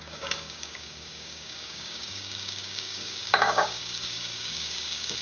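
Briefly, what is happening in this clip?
Mushrooms sizzling in hot oil in a very hot, smoking stainless steel sauté pan just after being tipped in; the sizzle grows steadily.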